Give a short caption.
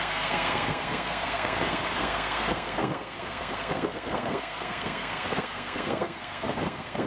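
Caterpillar 3306 six-cylinder diesel of a 1987 Cat D350CN articulated dump truck running.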